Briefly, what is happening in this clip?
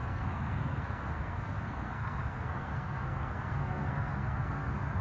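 Steady outdoor rushing noise with no clear single source.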